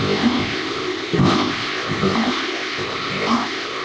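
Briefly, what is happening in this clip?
Porsche 911 Turbo S turbocharged flat-six engine being revved in a series of short throttle blips.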